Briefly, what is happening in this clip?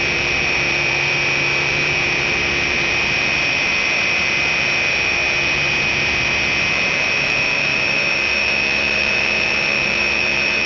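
RC Super Cub model plane's motor and propeller running steadily, heard very loud from a camera riding on the plane: a constant high whine over rushing noise, with a lower hum that fades in and out.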